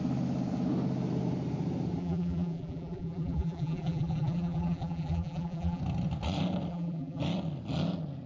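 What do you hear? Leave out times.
Engine of a modified Nissan S13 coupe running as the car rolls slowly past.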